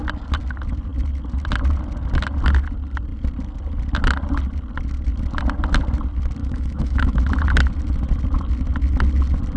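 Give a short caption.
Mountain bike ride over a rough dirt trail heard through a bike-mounted camera: a constant deep rumble of wind and vibration on the microphone, with frequent rattles and knocks as the bike jolts over the ground.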